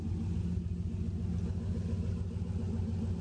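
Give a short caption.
A 6.0-litre LS-series V8, swapped into a 1998 Mustang GT, idling steadily with a low, pulsing exhaust note.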